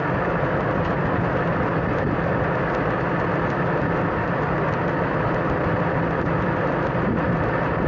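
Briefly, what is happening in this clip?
Farm tractor running steadily, heard from inside its closed cab while it pulls a plastic-mulch bed-making implement.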